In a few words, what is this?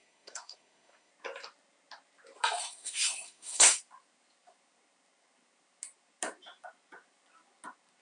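battery tab removal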